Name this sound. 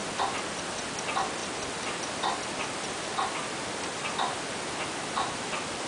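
watch movement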